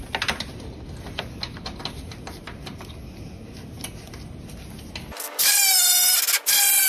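Light clicks of bolts being handled and threaded, then a cordless electric ratchet runs twice, about a second each time, with a steady motor whine, driving in the fan shroud bolts.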